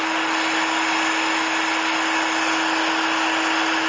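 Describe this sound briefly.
Leather being hand-sanded over dried filler patches.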